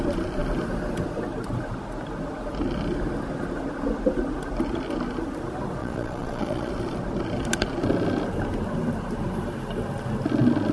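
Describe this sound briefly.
Scuba regulator breathing underwater: three slow, rumbling exhalations of bubbles, with short hisses of inhalation through the regulator between them.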